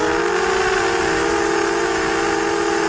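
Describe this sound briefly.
Multirotor FPV drone's electric motors and propellers whining steadily as heard from its onboard camera, the pitch dipping briefly a few times and rising again as the throttle changes.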